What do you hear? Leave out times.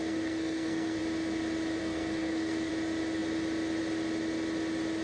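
Steady machine hum with one strong constant tone, holding the same pitch throughout with no rise or fall.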